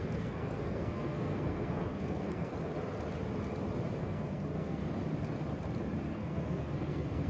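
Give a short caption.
Riverine command boat's engines running at speed with a steady hum, over rushing water and spray, with wind buffeting the microphone.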